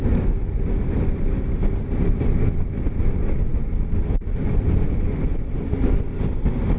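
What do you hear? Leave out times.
Wind rushing and buffeting over a helmet-mounted microphone, with road noise, while riding a Zero DSR electric motorcycle at road speed. There is no engine note.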